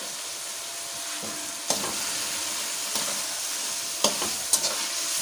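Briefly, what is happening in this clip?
Chicken pieces and spices frying in a metal pan over a gas flame, with a steady sizzle.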